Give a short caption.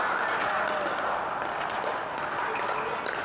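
Pickleball paddles striking plastic balls: sharp, irregular pops from several courts at once, over the voices of players talking.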